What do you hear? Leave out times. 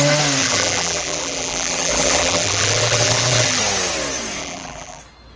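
A power tool's motor speeding up and slowing down over and over, with a rough cutting noise and a steady high whine.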